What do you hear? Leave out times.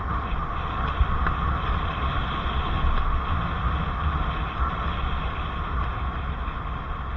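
Wind rushing over a helmet-mounted camera's microphone while cycling in city traffic, with road and traffic noise underneath.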